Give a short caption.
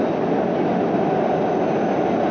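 MBTA Orange Line subway train approaching through the tunnel: a steady rumble of wheels on rail.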